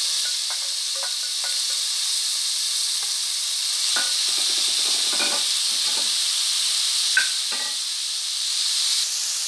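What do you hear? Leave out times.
Chopped onions, tomatoes and bell peppers sizzling in hot oil in an aluminium pot.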